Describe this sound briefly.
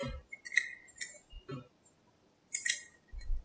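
Small magnetic balls clicking and clinking against one another as fingers press and shift them on a magnetic-ball sculpture.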